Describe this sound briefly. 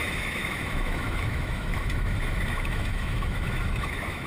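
Steady rush of water past a Tornado catamaran's hulls under sail, with wind on the microphone.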